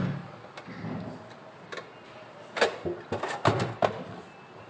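Handling noise from a sheet-metal case on a workbench. There are a few dull thuds at first, then a cluster of sharp knocks and clicks about three to four seconds in as the case is moved.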